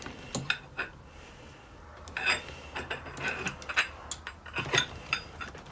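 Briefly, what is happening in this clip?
Torque wrench ratcheting in short, irregular runs of sharp clicks as small M5 Torx screws are tightened on a turbocharger's cartridge housing, with light metal-on-metal knocks from tool and parts.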